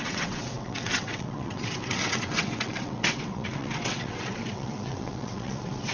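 Irregular rustles and sharp clicks, with a few louder clicks, over a steady low background hum.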